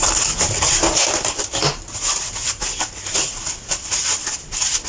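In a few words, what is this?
plastic wrap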